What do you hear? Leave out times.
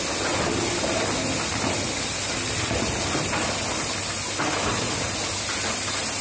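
Iron ore sliding out of a tipping haul truck's dump body into a crusher hopper.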